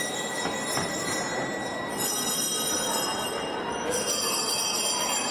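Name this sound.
handbell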